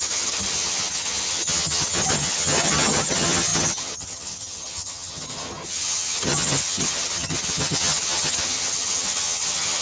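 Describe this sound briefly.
Plasma cutter hissing steadily as its torch cuts through the trunk floor pan, making a rough cut to remove the old floor.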